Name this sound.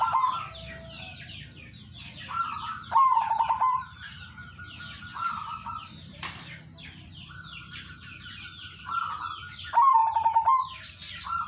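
zebra dove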